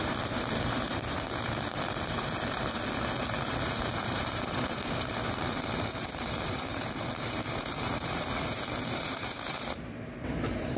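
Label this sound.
welding arc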